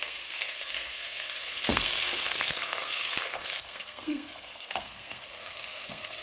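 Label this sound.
frying onions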